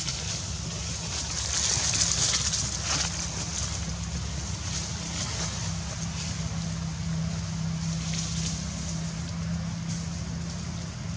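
Steady outdoor background noise: a low rumble with a faint hum, under an even high hiss, with a few faint clicks or rustles.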